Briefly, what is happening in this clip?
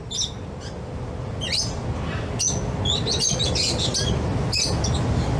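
Lovebirds chirping.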